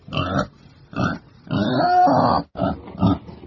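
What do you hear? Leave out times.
Wild boar grunting in a fast, uneven series of short calls, a few of them longer and drawn out.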